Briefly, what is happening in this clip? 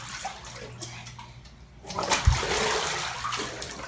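Water churning in a jetted bathtub over a steady low pump hum.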